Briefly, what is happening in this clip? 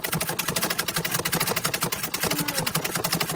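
Antique treadle sewing machine stitching free-motion embroidery.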